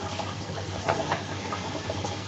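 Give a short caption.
Hot oil sizzling and bubbling hard around a sattu-stuffed puri deep-frying in a kadhai, a dense hiss full of small crackles as the fresh dough's moisture boils off. A low steady hum runs underneath.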